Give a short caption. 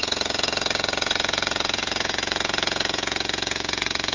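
Corded electric demolition hammer chiselling into a concrete driveway slab.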